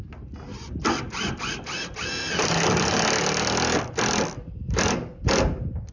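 Cordless drill-driver driving a screw into the wooden corner board of a raised garden bed. It starts about a second in with a few stuttering runs, then runs steadily for about a second and a half, and finishes with short bursts.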